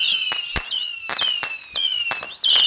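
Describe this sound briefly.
A Saturn missile battery firing in rapid succession: many overlapping shrill whistles, each falling in pitch, broken by sharp cracks as the small rockets pop.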